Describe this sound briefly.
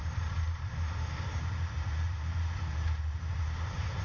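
Vehicle engine and road noise heard from inside the cabin.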